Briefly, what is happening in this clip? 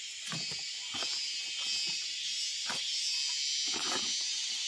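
Steady, high-pitched insect chorus in forest, with a few sharp knocks scattered through it.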